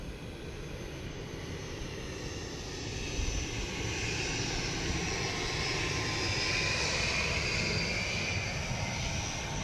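ATR 72 turboprop airliner on final approach flying past, its two Pratt & Whitney PW127 turboprop engines whining. The sound swells about three and a half seconds in, stays loud through the middle and eases slightly near the end.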